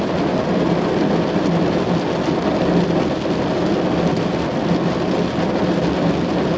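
Rain on a moving car's windshield, heard from inside the cabin, mixed with steady road and tyre noise.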